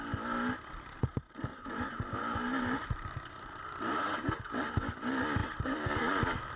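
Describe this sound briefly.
Dirt bike engine revving up and down in short throttle bursts as the bike is ridden hard along a rough trail, with a steady clatter of knocks and jolts from the bike bouncing over rocks and roots.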